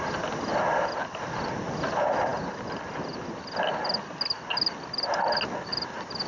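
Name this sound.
breathing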